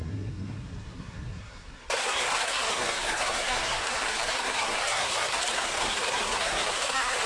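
Wind rumbling on the microphone for about two seconds. Then, with a sudden cut, a small mountain stream takes over, rushing loudly and steadily over rocks close by.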